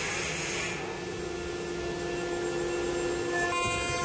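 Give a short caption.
CNC router's electric spindle cutting wood.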